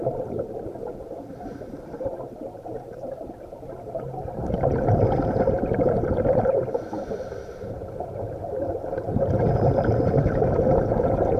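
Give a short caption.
Scuba breathing through a regulator, heard underwater.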